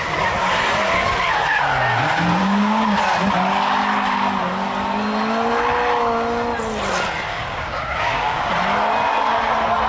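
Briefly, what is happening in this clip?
A drift car's engine revving up and down while its tyres squeal and scrub through a slide.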